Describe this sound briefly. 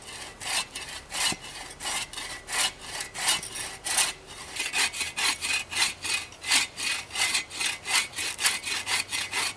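Hand saw cutting through a wooden branch. A few short bouts of strokes come first.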